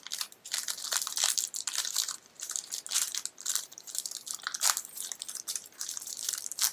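Small blind-bag wrapper crinkling and crackling in the hands as it is worked open to get at the pin inside, in a rapid irregular run of crinkles.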